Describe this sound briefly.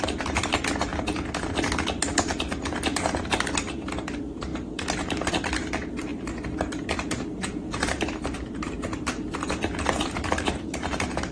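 Fast continuous typing on an HHKB Professional JIS Type S keyboard, its silenced Topre capacitive switches clicking in a dense stream of keystrokes.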